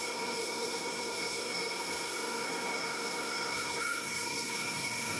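Fadal VMC 3016 FX CNC vertical machining center running a milling cut: a loud, steady machine noise with several constant whining tones from the spindle and cutter. The whine changes slightly about four seconds in, as some of the tones drop out.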